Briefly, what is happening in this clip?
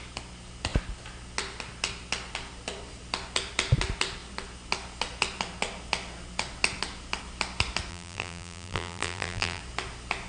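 Chalk writing on a chalkboard.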